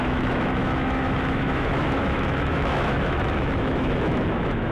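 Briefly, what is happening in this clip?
Honda Winner X's single-cylinder 150 cc engine running at steady road speed under heavy wind and road rush.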